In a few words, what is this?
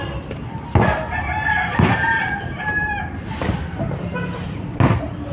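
basketball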